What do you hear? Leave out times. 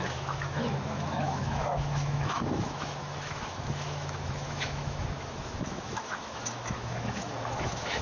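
Two dogs play-fighting on grass: scuffling with sharp clicks and knocks now and then, and a few brief dog noises. A low steady hum comes and goes in the background.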